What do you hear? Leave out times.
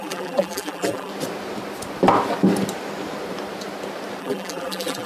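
Scissors snipping and scraping at the tape sealing a small cardboard box, with light clicks throughout.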